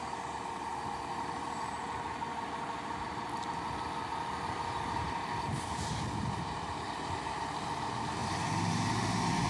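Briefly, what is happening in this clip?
Diesel engine of a fire rescue truck idling in the station bay over a steady hum.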